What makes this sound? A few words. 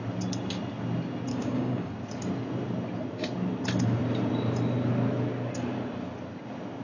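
computer mouse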